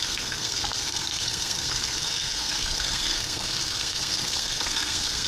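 Breaded jumbo shrimp deep-frying in hot lard in a saucepan: a steady sizzle with small, scattered crackles.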